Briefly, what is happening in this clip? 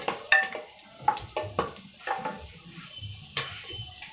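Wooden spoon stirring whole spices frying in oil in an aluminium pot, knocking and scraping irregularly against the metal sides, over a light sizzle.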